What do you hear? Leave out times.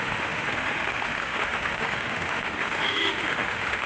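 Steady hiss of heavy rain and moving floodwater.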